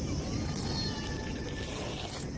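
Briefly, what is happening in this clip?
Calico mother cat meowing.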